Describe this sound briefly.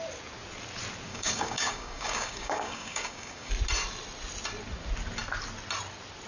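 Metal spoon scraping and clinking against a cast-iron serving plate as food is scooped up: a handful of sharp clicks and scrapes.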